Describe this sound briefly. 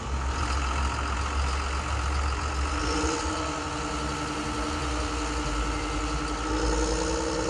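Truck engine idling, steady, shifting pitch a few times.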